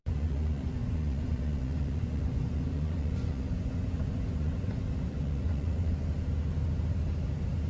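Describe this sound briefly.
Truck engine running steadily with tyre and road noise on a wet highway, heard from inside the cab.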